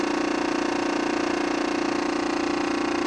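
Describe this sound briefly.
Small electric air compressor switched on, starting abruptly and running with a steady hum as it pumps air into a 2-liter bottle to pressurize it.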